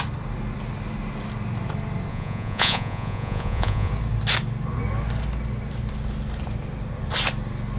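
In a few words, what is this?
knife cutting paper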